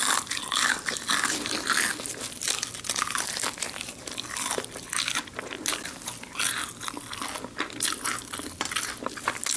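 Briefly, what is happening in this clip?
Close-miked crunching and chewing of crispy garlic fried chicken, with sharp, irregular crunches of the crispy coating throughout.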